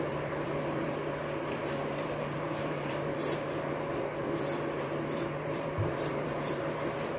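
Large metal scissors snipping through a knit cotton T-shirt: faint, crisp snips at an uneven pace, about one or two a second.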